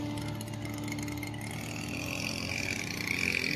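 A small motorised machine running steadily, a constant drone with a high whine over it, from maintenance work under way.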